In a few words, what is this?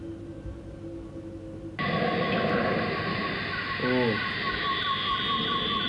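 insects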